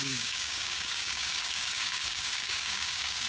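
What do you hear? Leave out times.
Squid heads deep-frying in a large pot of hot oil: a steady sizzle dotted with sharp crackles and pops of spattering oil, growing slightly louder.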